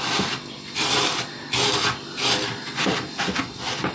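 A hand rubbing and kneading dry crushed biscuit crumbs with margarine and chopped peanuts in a plate: a gritty rustle that comes in strokes about once or twice a second.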